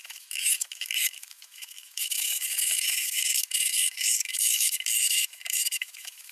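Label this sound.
table saw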